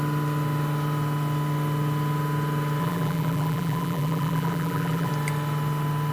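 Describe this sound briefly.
Avid CNC router's Z-axis stepper motor whining at one steady pitch as it lowers the bit in a slow G31 probing move at 10 inches per minute. The bit is set too high and never reaches the touch plate.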